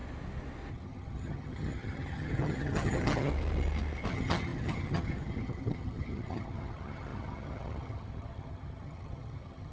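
Hankai Tramway streetcar no. 603 passing close by. It grows to its loudest about two and a half to four and a half seconds in, with a rumble, a quick run of sharp wheel clicks over the rail joints and a high steady whine, then fades as it moves away.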